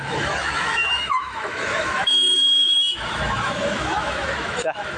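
People's voices over a steady, noisy background. A vehicle horn sounds once for under a second about two and a half seconds in.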